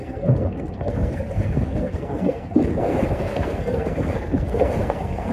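Choppy sea water slapping against a small boat's hull in irregular splashes, with wind gusting on the microphone.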